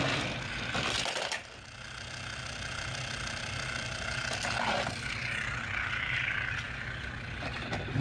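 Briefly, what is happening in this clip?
Battery-powered Trackmaster toy train running on plastic track.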